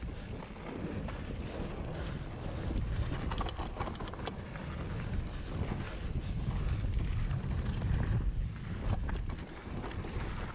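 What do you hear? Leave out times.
Wind buffeting the microphone as a mountain bike descends a dirt singletrack at speed, with a steady rumble of tyres on dirt and frequent short clicks and knocks from the bike rattling over bumps.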